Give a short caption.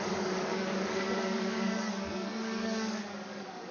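Rotax Junior Max 125 cc two-stroke kart engines racing, their pitch rising and falling as the karts accelerate and slow through the corners.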